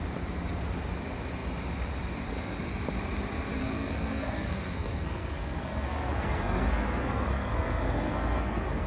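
Steady outdoor background noise with a low, fluctuating rumble of wind buffeting the microphone, with a faint click about two and a half seconds in.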